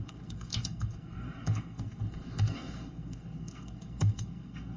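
Typing on a slim aluminium computer keyboard: scattered key clicks, with one louder keystroke a little past four seconds in.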